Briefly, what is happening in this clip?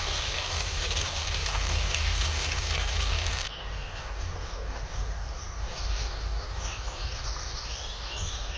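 A small stream trickling through a muddy ditch.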